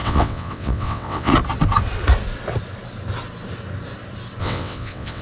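Hands working at the plastic lower dash trim: scattered light clicks and taps with rubbing and scraping between them.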